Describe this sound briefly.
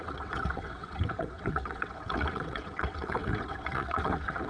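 Seabird Discovery sea kayak being paddled on the sea: water splashing and sloshing around the paddle and hull, with irregular sharp knocks and splashes over a steady faint hum.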